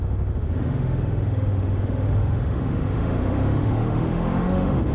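Motorcycle engine running steadily, then pulling away about a second in and accelerating, its pitch rising steadily.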